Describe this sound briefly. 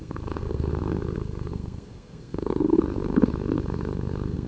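A domestic cat purring, slowed down to a deeper, slower rumble.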